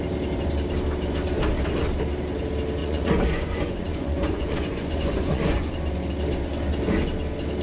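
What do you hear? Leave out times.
Mini excavator's diesel engine running steadily under load as it works, with several sharp clanks and scrapes of the steel bucket against broken concrete slab.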